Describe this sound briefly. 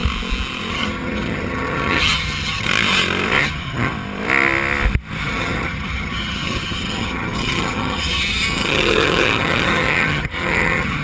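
Motocross dirt bike engine revving up and down as it is ridden around the track, its pitch rising and dropping again and again with gear changes and throttle, heard from a helmet-mounted camera with wind buffeting and sharp knocks over the rough ground.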